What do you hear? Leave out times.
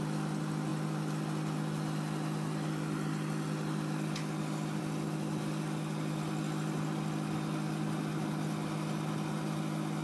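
Robinson R22 helicopter's piston engine running steadily on the ground before lift-off, an even drone with a constant low pitch.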